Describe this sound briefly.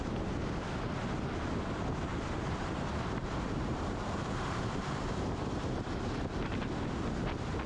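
Heavy, steady wind noise on the microphone of a moving motorcycle, with the Honda CB400SF Super Four's inline-four engine running beneath it.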